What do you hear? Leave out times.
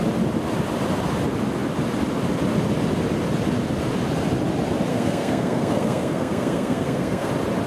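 Heavy sea surf breaking and washing up a sandy beach in a continuous rush of water, with wind buffeting the microphone.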